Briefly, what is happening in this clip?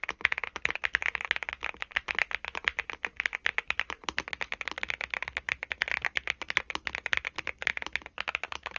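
Continuous typing on a NuPhy Gem80 mechanical keyboard with stock Gateron x NuPhy Raspberry linear switches.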